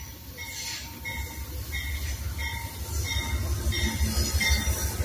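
Amtrak passenger train hauled by two GE Genesis diesel locomotives rolling past, its low diesel rumble and wheel noise growing louder as the locomotives come alongside. A bell rings steadily through it, about one and a half strokes a second.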